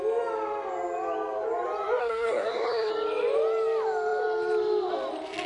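A pack of wolves howling together in chorus: several overlapping howls, long held notes that rise and fall in pitch independently of one another.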